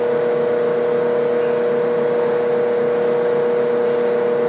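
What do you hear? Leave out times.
Steady electrical-mechanical hum of the running flow visualization table, several fixed tones held without change.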